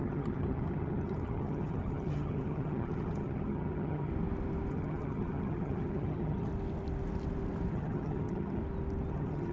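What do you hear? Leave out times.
Steady low drone of a ship's engine: a constant hum over a rumble, unchanging throughout, with a few faint clicks.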